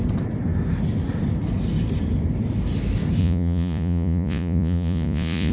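Hands handling and rubbing insulated hookup wires: soft rustles, with a few sharper scratchy rustles near the end, over a steady low background hum.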